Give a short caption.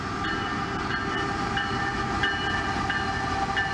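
Double-stack container freight train approaching and rolling past.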